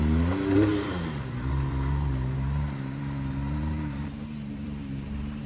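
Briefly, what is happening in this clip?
Can-Am side-by-side engines revving up and easing off again and again as the machines crawl through a creek and climb rock ledges.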